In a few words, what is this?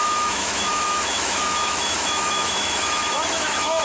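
laser level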